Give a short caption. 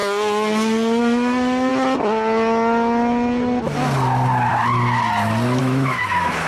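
Opel Adam rally car at full throttle.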